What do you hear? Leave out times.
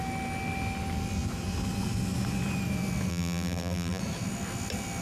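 Electric motor and propeller of a small RC float plane whining in flight, a thin steady whine that drifts slightly in pitch.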